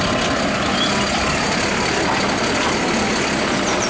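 Mack automated side-loading garbage truck running steadily, its engine and hydraulics working as the side arm lifts a trash cart to dump it.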